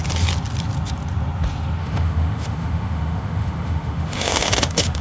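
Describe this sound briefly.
Pleated tissue-paper fan fidget rustling and crackling as it is handled, with scattered small clicks.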